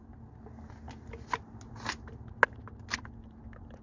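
Motor oil pouring from a plastic gallon jug into an engine's oil fill neck, faint, with five or six sharp clicks and crackles scattered through it.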